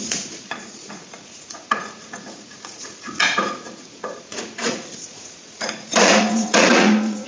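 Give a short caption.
Steel pry bar levering at the casing of an Audi multitronic CVT gearbox to split it, making scattered light metal clicks, knocks and scrapes.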